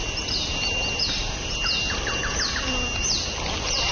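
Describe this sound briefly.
Outdoor wildlife ambience.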